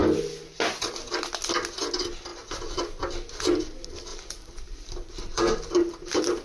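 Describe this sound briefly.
Plumbing parts being handled and knocked together: an irregular run of clicks, taps and rattles.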